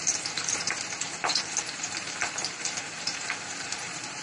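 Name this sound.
frying onions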